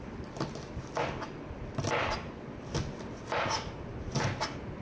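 Kitchen knife chopping long beans on a white cutting board: several sharp knocks of the blade against the board, unevenly spaced, roughly one every second.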